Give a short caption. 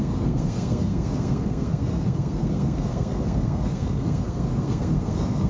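Motorboat under way through choppy water, its engine hum under heavy wind buffeting on the microphone and the rush of water past the hull.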